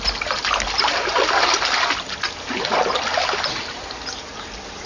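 Water trickling and lapping at the edge of a pond, with small irregular clicks and drips, fading slightly toward the end.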